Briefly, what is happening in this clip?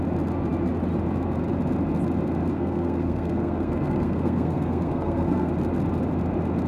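Steady cabin drone of a Boeing 737-800 in flight, heard from inside the cabin at a window seat by the wing: a constant low engine hum from its CFM56-7B turbofans blended with the rush of airflow past the fuselage.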